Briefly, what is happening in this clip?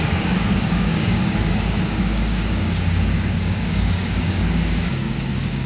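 Steady low mechanical rumble and hum of a running vehicle engine, with a few faint clicks.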